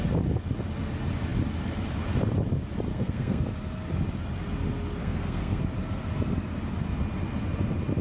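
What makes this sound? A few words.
truck engine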